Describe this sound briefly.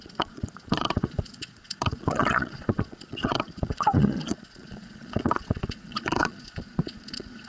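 Water sloshing and gurgling around a submerged action camera, with irregular knocks and bubbly bursts as the diver moves.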